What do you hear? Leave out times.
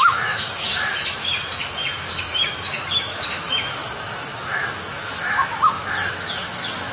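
Morning bird chorus.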